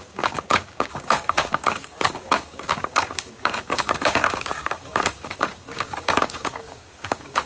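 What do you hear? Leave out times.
Plastic bottle and toy 'ingredients' being stirred around in a plastic tub: a busy run of irregular crinkles, clicks and knocks.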